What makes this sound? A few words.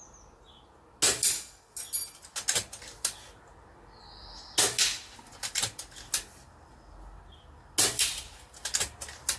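air rifle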